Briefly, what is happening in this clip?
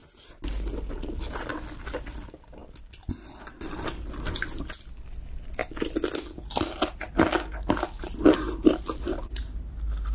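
Close-miked eating: crisp fried food being bitten into, crunched and chewed, over and over. A steady low hum sits under the later part.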